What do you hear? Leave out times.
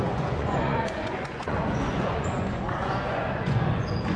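A basketball being dribbled on a wooden sports-hall court during live play, with sneakers squeaking and players and spectators calling out, all echoing in the large hall.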